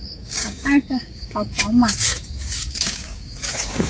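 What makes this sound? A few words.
corn stalks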